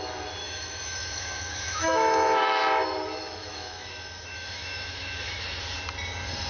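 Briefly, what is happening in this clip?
Bilevel passenger cars rolling past on steel rails.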